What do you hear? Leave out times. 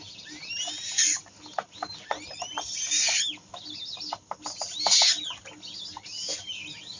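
Purple swamphen chicks peeping over and over, short high chirps and pitch glides.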